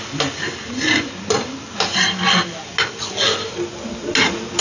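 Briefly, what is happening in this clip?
A spoon stirring sliced okra in a pot, scraping the pan in repeated irregular strokes.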